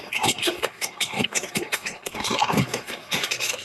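Close-miked eating sounds: wet chewing and lip-smacking, a quick irregular run of short smacks and clicks.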